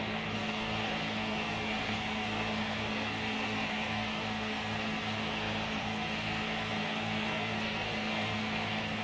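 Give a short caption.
A steady low electrical hum with several steady tones over even hiss, unchanging throughout: the background noise of an old film soundtrack, not the sound of the machine on screen.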